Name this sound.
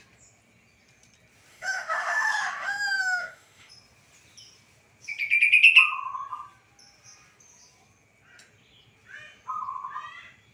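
rooster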